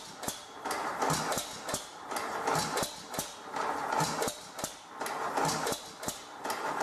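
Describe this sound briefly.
1914 Economy Model D single-cylinder hit-and-miss gasoline engine running on its first start-up, giving a steady, even run of sharp firing knocks and mechanical clatter.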